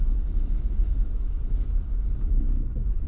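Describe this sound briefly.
Off-road vehicle driving: a steady low rumble of engine and tyres with wind buffeting the microphone.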